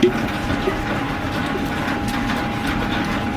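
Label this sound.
chewing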